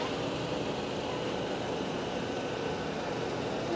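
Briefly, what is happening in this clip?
Steady running of a large truck's diesel engine at idle, an even drone with no change in pitch.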